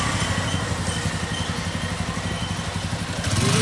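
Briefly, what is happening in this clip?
TVS Apache single-cylinder motorcycle engine idling with a steady low pulse.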